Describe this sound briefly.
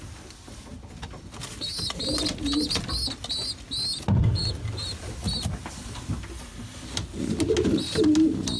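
Domestic pigeons cooing in a nest box, with repeated little groups of short, high-pitched peeps from the squabs.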